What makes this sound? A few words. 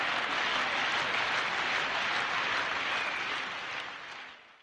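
applause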